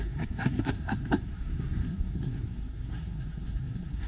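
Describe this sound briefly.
A motor vehicle engine idling, a steady low hum.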